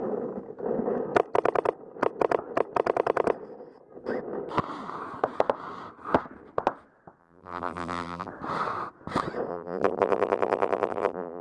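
Paintball markers firing rapid strings of shots, a dozen or so a second, in a few short bursts and one long fast string near the end, with a steady rushing noise between the strings.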